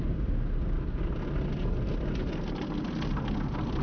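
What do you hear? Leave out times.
Tunnel car wash heard from inside the car's cabin: a steady, loud rumble of water spray and spinning cloth brushes washing over the body and windshield.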